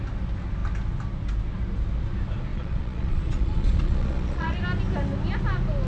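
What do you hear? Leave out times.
Car idling, heard from inside the cabin as a steady low rumble, with faint voices over it.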